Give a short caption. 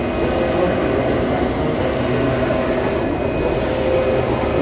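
HP Latex 800W large-format printer running while printing.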